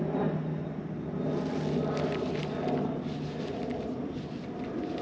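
A steady low rumble with a faint hum running through it. From about one and a half seconds in come light, scattered ticks and taps.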